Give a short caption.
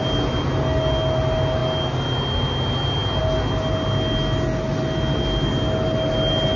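Thyssenkrupp hydraulic elevator's machinery heard from inside the car: a steady low hum.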